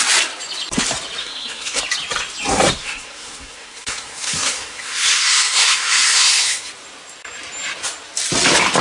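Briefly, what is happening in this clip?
Dry fallen leaves rustling and crunching as they are swept aside by gloved hands, with irregular sharp knocks of stones being set down among them.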